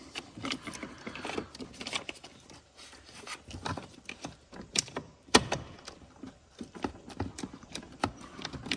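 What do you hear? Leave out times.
Positive battery terminal clamp and its plastic cover being pushed and worked onto the battery post by hand: irregular small clicks and taps.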